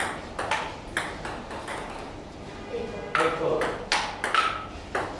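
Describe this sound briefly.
Table tennis rally.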